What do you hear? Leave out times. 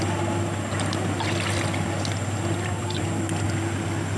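Light clicks and splashes of a mud crab being handled and set down on rock in shallow water, over a steady low hum with a fainter tone that comes and goes.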